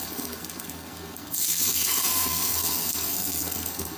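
Sooji (semolina) appe batter sizzling in the hot oiled cavities of an appe pan. The sizzle gets louder about one and a half seconds in as more batter is spooned into the pan.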